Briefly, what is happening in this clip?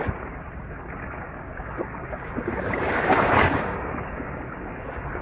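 Small sea waves washing and lapping against shoreline rocks.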